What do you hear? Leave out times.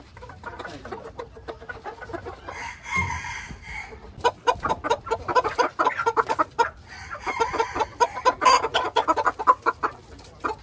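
Ko Shamo bantam game chickens clucking in long, rapid runs that swell and fade.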